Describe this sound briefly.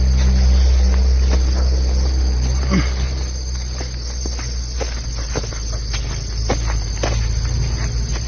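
Footsteps on a dirt and grass track, irregular crunches and taps, over a steady high-pitched insect chorus of cicadas or crickets, with a low rumble underneath.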